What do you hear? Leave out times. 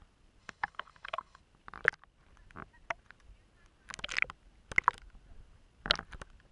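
Lake water sloshing and splashing against an action camera held at the surface, with irregular sharp splashes and gurgles as the camera dips under the water and comes back up.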